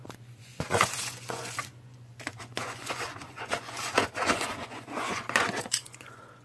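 Plastic packaging crinkling and rustling in irregular bursts as a handheld remote is pulled out of its moulded plastic tray in the box.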